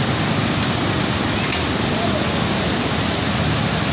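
Steady wash of ocean surf mixed with wind on the microphone, with one short sharp click a little under two seconds in.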